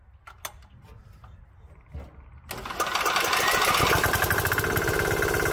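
Small 196 cc air-cooled single-cylinder diesel engine starting: a few faint clicks, then about two and a half seconds in it catches and runs with a rapid, even diesel clatter, noisy and settling into a steady fast idle.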